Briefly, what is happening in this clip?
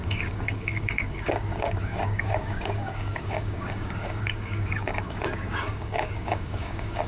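Biting and chewing of hard, dry brown chunks close to the microphone: sharp crunches and crackles in irregular clusters, over a faint low steady hum.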